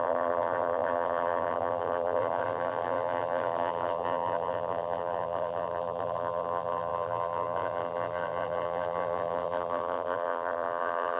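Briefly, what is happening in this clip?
HO-scale Union Pacific Dash 9-44CW model's sound decoder playing a GE 16-cylinder diesel prime mover running, through the model's small on-board speaker, as the locomotive moves along the track.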